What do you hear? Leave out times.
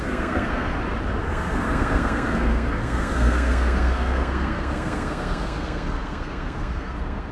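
City road traffic: a steady hum of car engines and tyres on a multi-lane street, swelling several times as vehicles pass close by.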